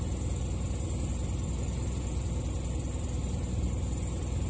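Vehicle engine idling: a steady low rumble under a constant high-pitched hiss.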